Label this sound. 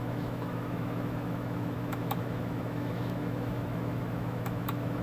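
clicks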